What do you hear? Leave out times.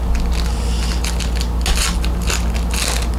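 Trading card pack wrappers crinkling and tearing as packs are opened and cards handled: a scatter of short, sharp rustles.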